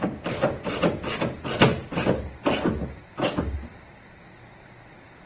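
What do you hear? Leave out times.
Allen wrench tightening a bolt on a metal catch can mounting bracket.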